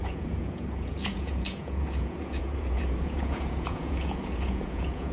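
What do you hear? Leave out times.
Close-miked eating of instant noodles in black bean sauce: chewing, wet mouth clicks and a few louder slurps of the noodle strands.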